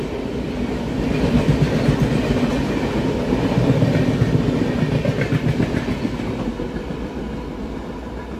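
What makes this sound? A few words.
passing train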